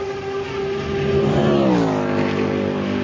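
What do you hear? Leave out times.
Several racing cars passing one after another at speed, their engines' pitch dropping as each one goes by. The passes overlap.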